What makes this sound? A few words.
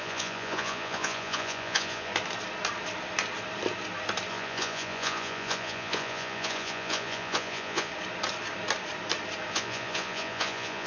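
playing cards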